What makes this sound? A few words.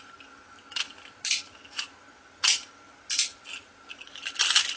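toy launcher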